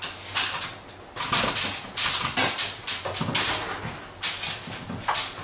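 Irregular scuffs, rustles and knocks of a person moving about and getting onto an aluminium stepladder, with the loudest knock about one and a half seconds in.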